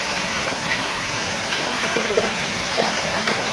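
Steady rush of running water by a fishing pond, with a faint low hum under it and scattered faint chirps.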